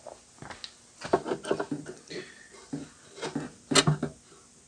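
Scattered light clicks and knocks of hands working a car headlamp assembly's plastic mounts loose, with a sharper click about four seconds in.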